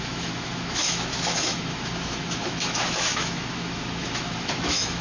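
Someone rummaging through kitchen drawers and cabinets for a knife: about five scattered knocks and clatters over a steady low hum.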